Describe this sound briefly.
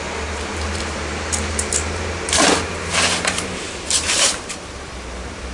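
Cardboard carton knocked and scraped about on a wooden floor by a cat pawing at it and pushing its head inside: scattered light taps and rustles.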